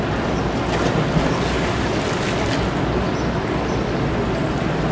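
Steady wash of ocean surf mixed with wind rumbling on the microphone.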